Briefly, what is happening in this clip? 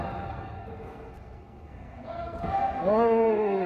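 Coaches and spectators shouting in an echoing gym.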